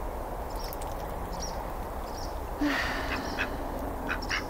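Domestic ducks quacking quietly: one short raspy quack about three seconds in, with a few brief soft calls around it.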